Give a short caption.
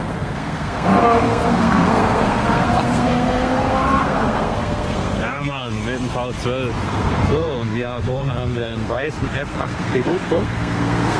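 Ferrari GTC4Lusso accelerating away.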